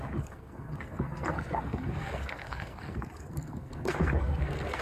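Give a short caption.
Water lapping and splashing against the hull of a paddle board gliding across a lake, a busy run of small splashes and slaps.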